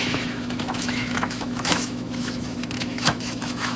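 Pages of a hardcover picture book being opened and turned by hand: faint paper rustles and a couple of soft taps, over a low steady hum.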